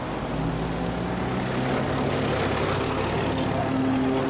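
Aircraft flying past: a steady engine drone with a rushing sound that swells about halfway through.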